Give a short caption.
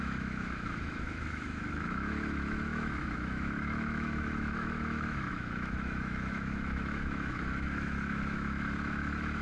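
Kawasaki KFX700 ATV's V-twin engine running along a dirt trail.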